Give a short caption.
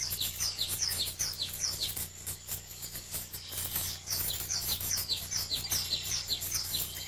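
Small songbirds chirping in quick runs of short, high, falling notes, the runs broken by brief pauses. A faint steady low hum and a thin high whine run underneath.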